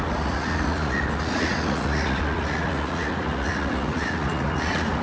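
Level crossing yodel alarm sounding its repeating rise-and-fall warble, about two cycles a second, the warning that the crossing is closed for an approaching train.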